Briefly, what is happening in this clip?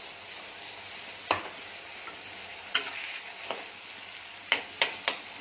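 Onions sizzling steadily in hot oil in a metal wok.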